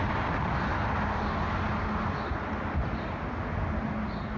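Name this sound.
outdoor ambience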